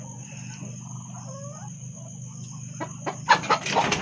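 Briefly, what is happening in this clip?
A chicken woken on its roost and grabbed, squawking in alarm.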